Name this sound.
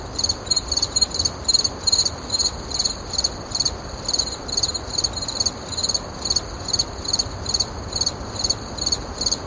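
cricket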